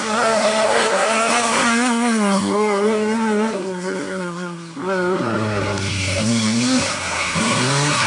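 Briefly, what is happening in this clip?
Lada 2107 rally car's four-cylinder engine driven hard. The revs climb and drop sharply again and again through gear changes and lifts for corners, with steadier full-throttle stretches in between.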